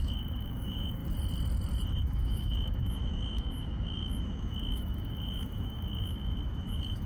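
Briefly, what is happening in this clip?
Chorus of night grass insects: one sings a steady pulsing trill, while higher-pitched chirping comes and goes above it, over a low rumble.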